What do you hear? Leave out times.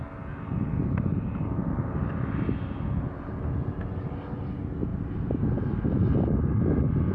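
Radio-controlled Extra 260 aerobatic model plane flying with its ZDZ 180 two-stroke petrol engine and propeller running.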